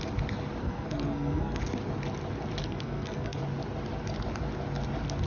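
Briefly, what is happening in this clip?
Fingers picking at and peeling the tear strip of a cardboard courier envelope: irregular scratching, crinkling and small paper clicks throughout.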